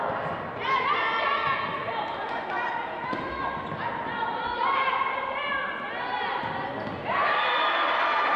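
Indoor volleyball rally: the ball being hit back and forth amid players' calls, with gym echo. About seven seconds in, a loud burst of cheering and shouting breaks out as the point is won with a kill.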